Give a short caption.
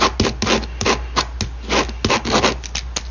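A pen writing on paper: runs of quick scratching strokes, broken by a few short pauses.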